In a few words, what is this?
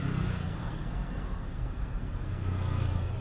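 traffic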